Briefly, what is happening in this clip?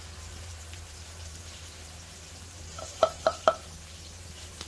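Sliced onions sizzling in hot oil in an aluminium wok as they are stirred with a metal spatula.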